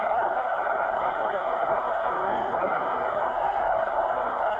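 Steady, muffled rushing of water, picked up by a camera held underwater in shallow surf.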